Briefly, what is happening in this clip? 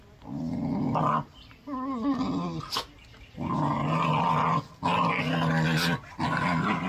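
Pit bulls play-growling while they wrestle.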